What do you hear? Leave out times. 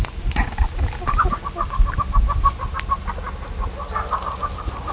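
Chickens clucking: a long run of quick, soft, evenly spaced clucks.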